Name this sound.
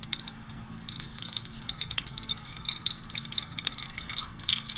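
frying oil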